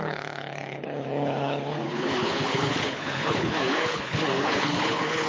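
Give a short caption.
Historic rally cars at full speed on a tarmac stage.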